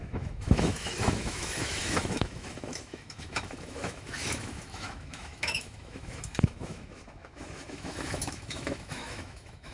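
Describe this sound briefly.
Canvas tent fabric rustling, with scattered knocks and clicks as a metal tent rail is handled and fitted into place.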